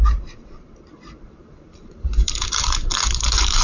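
A foil trading-card pack being torn open and crinkled in the hands, starting about halfway through and getting louder toward the end.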